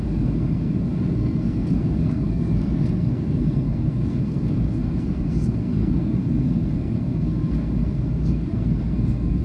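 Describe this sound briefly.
Steady low cabin rumble of a Boeing 737-800 in flight, the CFM56-7B engines and the airflow over the fuselage blending into one even drone heard from a window seat over the wing.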